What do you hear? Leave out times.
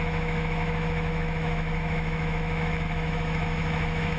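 Kolb light aircraft's engine and propeller droning steadily in level cruise flight.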